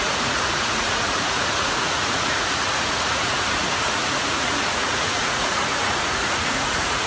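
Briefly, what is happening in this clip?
Steady rush of water falling down the stone walls of the 9/11 Memorial's reflecting pool, a large man-made waterfall fountain, and spilling into the pool.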